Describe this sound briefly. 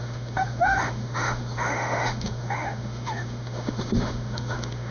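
Three-week-old Icelandic Sheepdog puppies making short whimpers, squeaks and small growls as they wrestle, the calls sliding up and down in pitch.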